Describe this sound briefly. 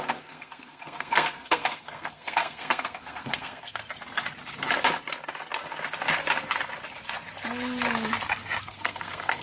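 Dishes and cutlery being handled: an irregular run of clinks and knocks, a few of them sharper and louder.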